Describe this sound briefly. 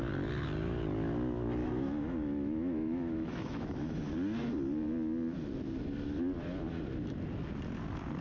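GasGas MC 250 motocross bike's engine under hard riding, its pitch climbing and dropping again and again as the throttle is opened and shut, heard close up from an onboard GoPro.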